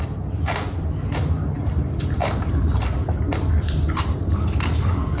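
A woman chewing a mouthful of an eggplant dish, with irregular wet mouth clicks about twice a second, over a steady low hum.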